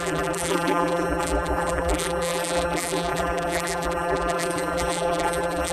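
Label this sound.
ping-pong ball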